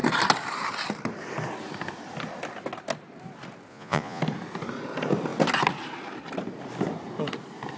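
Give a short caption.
Skateboard wheels rolling up and down ramp transitions, with many irregular sharp clacks and thuds of the board hitting the coping and landing on the ramp.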